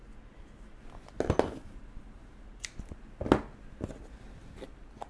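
Hands handling a skein of yarn and its paper label: a few short clicks and rustles, the loudest about a second in.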